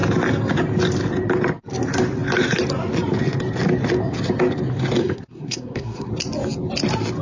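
Handling noise of electrical parts being fitted into a plastic battery case: irregular clicks, knocks and scrapes of plastic and metal, over a faint steady hum. The sound drops out briefly twice, about one and a half and five and a half seconds in.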